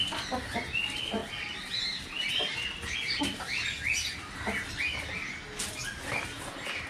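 A flock of birds chirping busily, with many short rising-and-falling chirps overlapping one another and a few scattered clicks.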